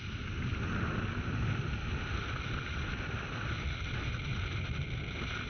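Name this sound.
wind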